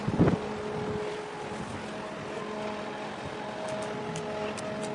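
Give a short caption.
Steady low hum from the machinery of a large car carrier as it passes close by. The hum holds a few even overtones over a noisy rush.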